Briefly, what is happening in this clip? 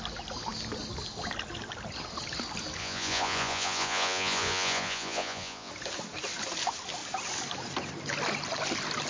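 Lake water splashing and trickling as hands work in the shallows.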